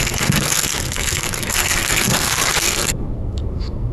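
Clear plastic packaging crinkling as it is handled and opened by hand, stopping abruptly about three seconds in, followed by a few faint clicks.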